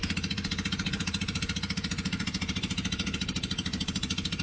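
Small engine of a motorized outrigger boat running steadily under way, with a fast, even chugging beat.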